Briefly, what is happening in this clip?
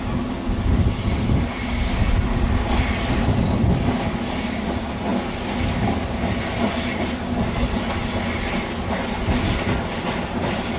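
Narrow-gauge (3 ft) steam locomotive hauling a short passenger train past, its exhaust beats, steam hiss and wheel clatter growing steadily louder as it approaches.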